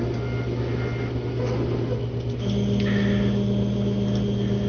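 3D printer running: a steady low hum, joined about two and a half seconds in by a second steady, higher tone that holds, with a few faint clicks.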